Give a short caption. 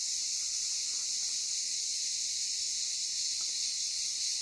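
A dense chorus of cicadas makes a steady, unbroken high-pitched buzz.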